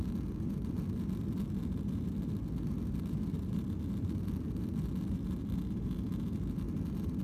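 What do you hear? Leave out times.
Cabin noise of a Boeing 737-800 moving along the ground: a steady low rumble of its CFM56 turbofan engines and rolling gear, with a faint steady whine above it.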